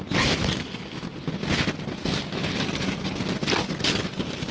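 Fabric sail of a Boston Big Game fishing kite rustling and crackling as it is handled and spread out on the sand, with one sharp click near the end.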